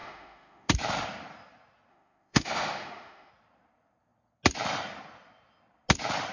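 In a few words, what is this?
rifle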